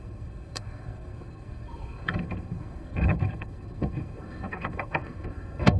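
Hand screwdriver driving the screw of a gas-strut ball-stud mount into a wooden deck frame: a series of clicks and scrapes, with a sharp knock near the end.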